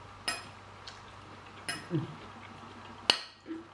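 Metal forks clinking and scraping against ceramic plates: three sharp clinks about a second and a half apart, the last one the loudest.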